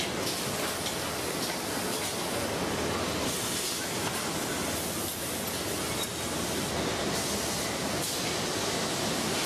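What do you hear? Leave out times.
Machinery of an automatic bag-packing line running: conveyors and palletizing equipment making a steady, even industrial noise with no clear rhythm.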